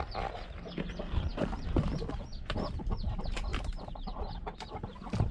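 Chickens clucking with a busy run of short, high cheeps, over crackling footsteps through dry fallen leaves.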